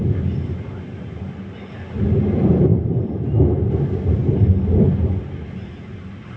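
Thunder rumbling, a low rolling sound that swells at the start, swells again from about two seconds in, and then dies away near the end.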